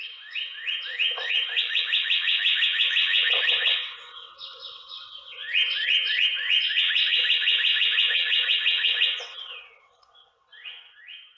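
Northern cardinal singing: two long phrases of quick repeated slurred whistles, speeding up to about six a second, with a few more notes near the end.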